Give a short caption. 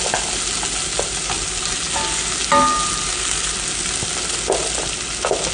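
Cooked chana dal with onion and chilli frying in coconut oil in a stainless steel pan: a steady sizzle, with scattered scrapes and knocks of a wooden spatula against the pan as it is stirred, a few of them ringing briefly off the metal.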